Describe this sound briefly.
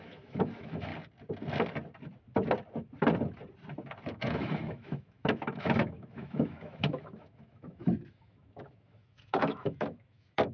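Collapsible net crab traps being hauled and handled in a small open boat: irregular knocks and thuds against the hull, with rustling of netting, many times over.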